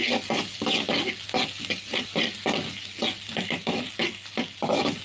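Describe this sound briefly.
Metal spatula scraping and tapping against a metal wok in quick, irregular strokes while chopped garlic and ginger sizzle lightly in oil, sautéing until fragrant and golden.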